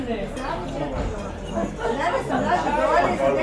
Restavracija Pecivo - relax ob 12h
Čas kosila pred restavracijo v starem predelu Nove Gorice
Nova Gorica, Slovenia, 20 June